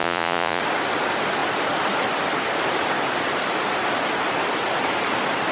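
Steady rush of a fast-flowing mountain creek tumbling over rocks and riffles, a continuous even roar of water.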